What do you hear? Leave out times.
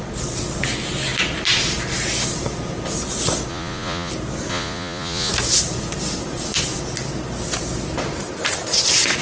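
A sheet of paper being folded into a paper airplane by hand on a table.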